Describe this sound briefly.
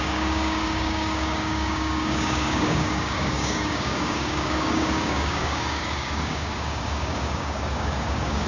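Terex/Yanmar TC125 crawler excavator running and tracking across concrete: a steady diesel engine hum with a constant high whine over it, and a few short knocks and clanks along the way.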